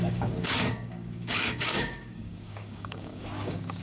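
Cordless drill-driver driving screws into the bracket of an aluminum deck railing's bottom rail, in three short bursts within the first two seconds.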